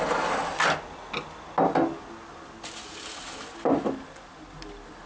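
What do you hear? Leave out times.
A series of sudden knocks and scrapes.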